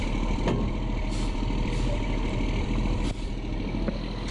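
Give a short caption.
Heavy diesel concrete mixer truck running steadily, with repeated short hisses of released air from its air brake system.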